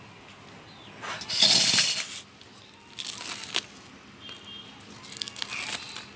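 Ripe palmyra palm fruit being rubbed and squeezed by hand against a steel bowl to work the pulp off its fibres: rubbing noise in short spells, the loudest about one and a half seconds in, with a sharp knock about three and a half seconds in.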